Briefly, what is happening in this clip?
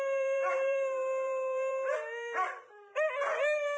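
Siberian huskies howling.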